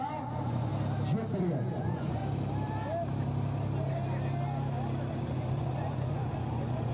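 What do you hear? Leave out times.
Diesel engines of two tractors, a Sonalika DI 745 III and a New Holland 5620, labouring under full load as they pull against each other in a tug-of-war: a steady, loud engine drone.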